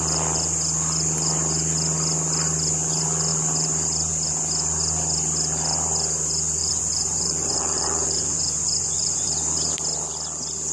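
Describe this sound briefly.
Steady, high-pitched, rapidly pulsing trill of crickets or similar insects, over a faint low hum of honeybees around an opened hive.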